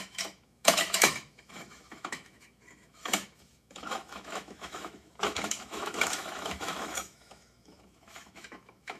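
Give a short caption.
Plastic toy garbage truck and small plastic toy bins being handled.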